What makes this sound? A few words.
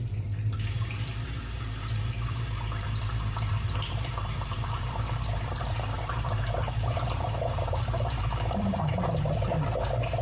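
water tap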